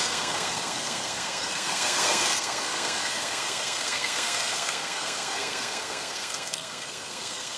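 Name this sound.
water ambience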